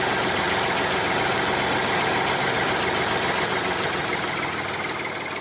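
An engine running steadily, starting abruptly and slowly fading toward the end.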